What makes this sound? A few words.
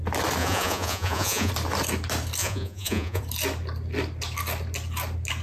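chip chewing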